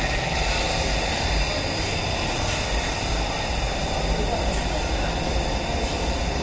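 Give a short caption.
A steady low rumble with indistinct voices of people in the background, and a constant high-pitched whine.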